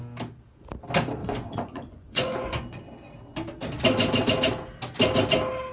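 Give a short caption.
Bally Night Rider electromechanical pinball machine in play: bursts of rapid mechanical clicking and clacking from its score reels and switches as the score advances, some bursts with a brief ringing tone.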